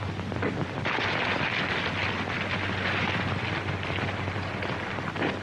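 Hiss and crackle of an old 1930s film soundtrack over a steady low hum, with scattered clicks and a louder burst of noise about half a second in.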